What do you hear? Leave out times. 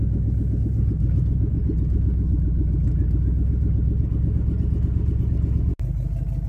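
Vehicle engine running while driving slowly along a rough grassy trail, a steady low rumble with an even pulse.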